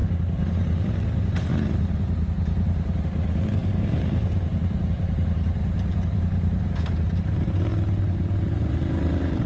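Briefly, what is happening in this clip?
Polaris RZR side-by-side engine idling steadily, heard from inside the cab.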